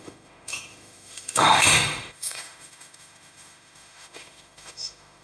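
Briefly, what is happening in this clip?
Metal parts of an old gasoline blowtorch clinking and scraping as its fittings are worked loose and handled.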